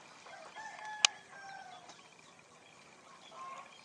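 A faint rooster crowing once: one drawn-out call lasting just over a second that drops in pitch at the end. A single sharp click sounds partway through the call.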